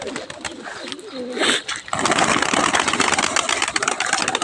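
Domestic pigeons cooing softly. About two seconds in, a loud rush of rapid wingbeats starts and keeps going as a group of the pigeons takes off from the ground.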